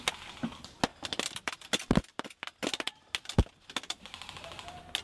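Airsoft BBs striking wooden pallet boards and the camera and microphone: rapid, irregular sharp cracks, thickest in the middle, with two heavy knocks about two and three and a half seconds in.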